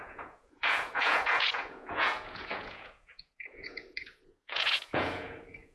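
Scuffing and scraping from someone bracing a leg against a dryer's sheet-metal cabinet and working at it by hand: several short irregular scrapes, with a few brief faint squeaks in the middle.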